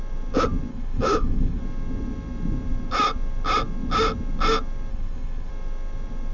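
Six short, harsh animal calls, two close together and then four in quick succession about half a second apart, over a steady low rumble.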